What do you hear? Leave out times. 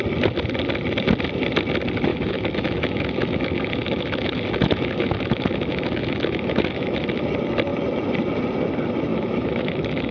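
Mountain bike descending a dirt road at speed: a steady rush of tyres on loose dirt and air past the camera.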